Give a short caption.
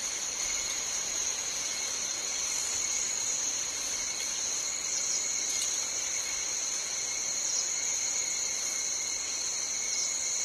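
Steady chorus of tropical forest insects, several high, unbroken shrill tones at different pitches layered together.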